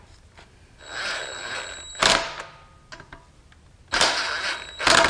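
Cordless drill with a socket extension running in two short bursts, each about a second long, tightening the carburetor mounting bolts on a Honda GC160 engine. The first burst ends in a sharp click.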